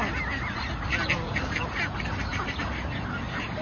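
A flock of Canada geese calling: many short, overlapping honks and clucks throughout, with one louder, lower honk near the end.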